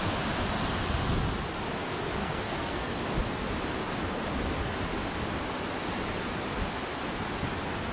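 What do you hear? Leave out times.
Steady rush of a fast mountain river running white over rocks, with low rumbles of wind on the microphone now and then.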